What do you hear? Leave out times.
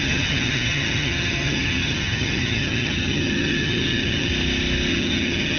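Polaris Sportsman XP 1000 ATV's twin-cylinder engine running while riding.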